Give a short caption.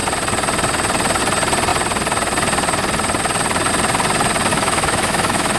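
Helicopter in flight heard from on board.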